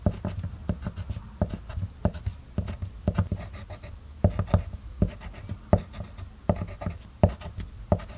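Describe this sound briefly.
Thick waxy Diamond colored pencil scratching across kraft paper in short, quick strokes, one after another, as flower petals are drawn.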